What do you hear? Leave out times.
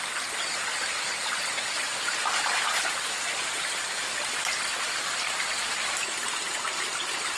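Shallow rocky stream running steadily, with scattered short splashes and clicks from hands picking snails among the stones and handling a banana leaf.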